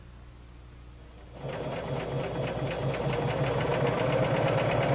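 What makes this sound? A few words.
serger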